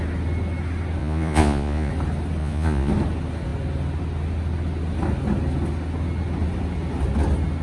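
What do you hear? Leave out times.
Rear-loader garbage truck's engine running steadily while its hydraulic bin lifter tips a plastic wheelie bin into the hopper.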